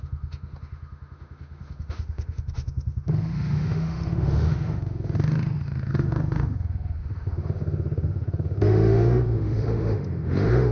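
A small engine idling with an even pulse, then, from about three seconds in, a pit bike's engine running louder under way and revving, its pitch rising and falling several times.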